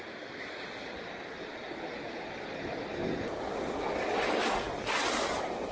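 Shallow surf washing up over sand, with wind noise on the microphone. The wash swells through the clip, with two louder hissing rushes of water near the end.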